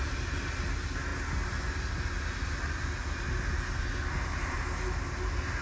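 Car hauler trailer rolling down the road at speed, heard from a camera mounted on the trailer: a steady, loud rumble of tyres and running gear with a constant rushing noise over it.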